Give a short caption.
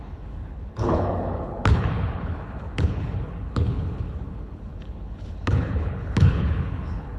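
A basketball bouncing again and again on a hardwood gym court, some twenty sharp thuds at uneven spacing, each ringing on in the hall's echo.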